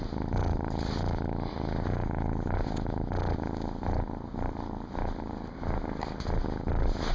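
A kitten purring steadily, with a couple of soft bumps, the loudest near the end.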